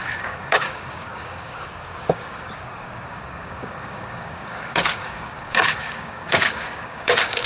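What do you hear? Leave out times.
Iron splitting wedge hammered into a maple log: sharp strikes with a brief ring.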